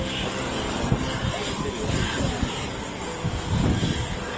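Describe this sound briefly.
Jet engines of a British Airways Boeing 747-400 running at low power as it taxis, a steady rumble and whine, with indistinct voices of onlookers over it.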